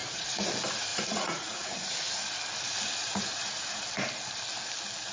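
Chopped tomato with onion and spices frying in hot oil, a steady sizzle, while a spatula stirs and scrapes the pot with a few sharp knocks against its side. The tomato is being cooked down until soft.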